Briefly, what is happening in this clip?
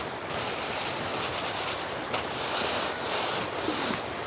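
A finger rubbing and scraping frost on the frozen nylon fly of a Sea to Summit Telos TR2 tent.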